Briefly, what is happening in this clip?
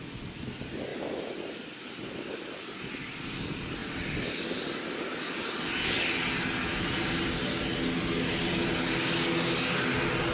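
ATR 72-500 turboprop's two Pratt & Whitney PW127 engines running at taxi power: a steady propeller drone with a high turbine whine.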